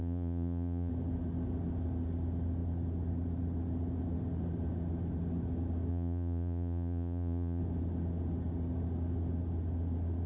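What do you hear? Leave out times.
Steady engine drone inside an airliner cabin: a strong deep hum with a few steady low tones above it, unchanging throughout.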